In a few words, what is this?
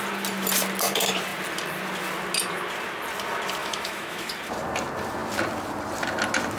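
lug nuts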